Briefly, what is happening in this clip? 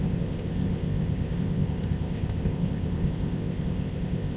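Steady low rumble of an Airbus A320-200's cabin on the ground, with the engines at idle and the air conditioning running, heard from a window seat over the wing.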